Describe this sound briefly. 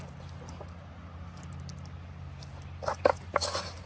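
Cooking utensils knocking.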